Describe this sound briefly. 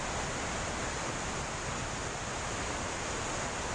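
Glacier-fed Trümmelbach waterfall pouring through its rock gorge: a loud, steady, unbroken rush of water.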